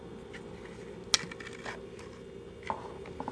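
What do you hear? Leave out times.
Plastic prism glasses being handled: a few light clicks and taps from the frame and temple arms as they are folded and opened.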